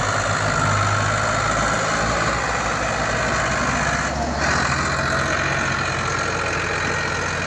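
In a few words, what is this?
tractor engine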